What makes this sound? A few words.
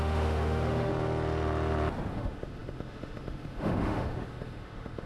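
paramotor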